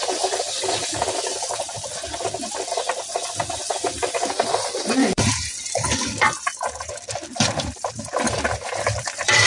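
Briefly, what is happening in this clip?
Chicken stew bubbling in a metal pot.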